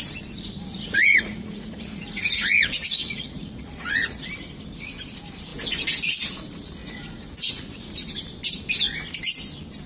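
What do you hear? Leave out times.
Cockatiels chirping and calling in an irregular stream of short calls, some of them rising-and-falling whistles.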